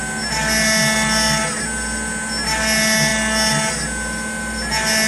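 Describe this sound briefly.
A Chinese 6040 CNC router's spindle at 12,500 RPM milling aluminium dry with a 1/8-inch three-flute end mill on an adaptive pocketing path.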